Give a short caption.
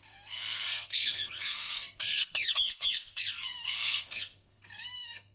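Lutino Indian ringneck parakeet chirping and squawking loudly in rapid runs of short rising-and-falling calls, broken by brief pauses.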